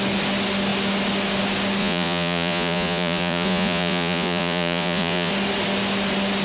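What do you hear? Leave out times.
Flour packing machine line and its conveyors running.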